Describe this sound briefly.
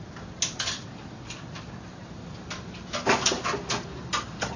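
Hands and a small tool working Cat6 cables at a network rack's patch panels.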